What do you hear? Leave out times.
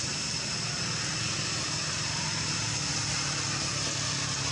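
A steady low engine drone, like a motor vehicle running nearby, with thin high steady tones above it.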